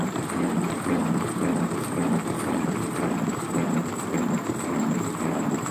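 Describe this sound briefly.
Plastic salad spinner.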